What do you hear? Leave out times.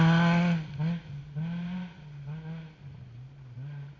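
Rally cars passing one after another at speed on a gravel forest stage.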